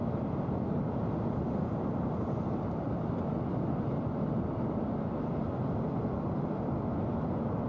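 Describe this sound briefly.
Steady road and engine noise heard inside a moving car at highway speed.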